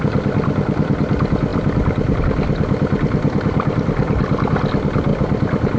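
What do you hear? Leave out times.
A small engine idling steadily, an even fast chugging that does not change.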